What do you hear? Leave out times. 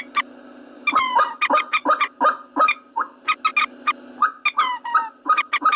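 Common moorhen calls from a bird-lure recording.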